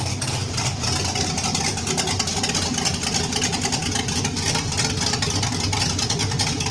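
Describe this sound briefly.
6.0-litre LQ4 V8 with a Stage 3 camshaft running steadily after being fired up.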